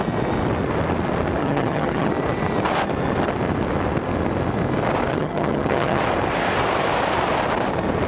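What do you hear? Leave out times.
Wind rushing over the microphone of a camera riding on a flying radio-controlled foam plane, a steady loud rush. Beneath it is a faint high whine from the plane's electric motor and propeller, shifting up and down in pitch a few times as the throttle changes.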